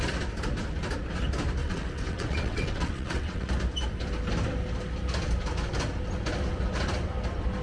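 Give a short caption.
Farm tractor's engine running steadily as the trailer it tows rattles and clatters over a gravel track.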